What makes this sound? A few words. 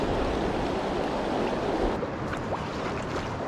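river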